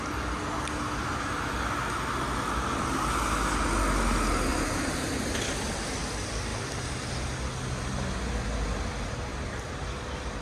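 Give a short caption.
City street traffic: a steady hum of vehicles.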